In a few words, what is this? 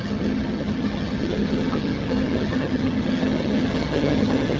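train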